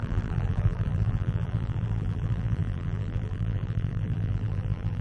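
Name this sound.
traffic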